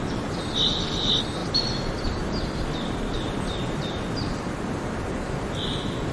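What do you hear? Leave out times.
Outdoor ambience.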